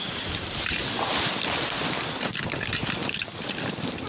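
Dry grass on a layout blind rustling and scraping as a hunter climbs out, then a quick run of crunching steps in snow near the end.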